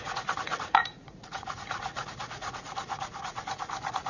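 Daikon radish being grated on a fine ginger-and-daikon grater: quick, even rasping strokes, about eight a second. They break off briefly about a second in, with a click.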